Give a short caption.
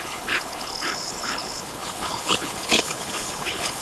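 Dogs romping and play-wrestling in tall grass.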